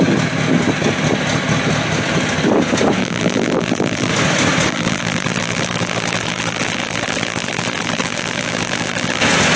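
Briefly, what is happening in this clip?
Turbocharged air-cooled Volkswagen flat-four in a Karmann Ghia running through a Dynomax muffler on a new turbo-to-muffler pipe. It idles steadily.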